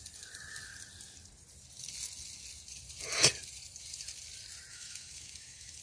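A single brief crunching rustle about halfway through, over faint quiet background.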